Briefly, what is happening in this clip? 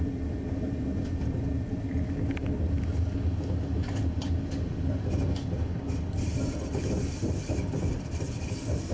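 Diesel railcar under way, heard from the driver's cab: a steady engine drone over the low rumble of wheels on rails.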